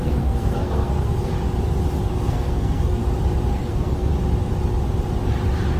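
Steady low machinery rumble with a constant hum running under it.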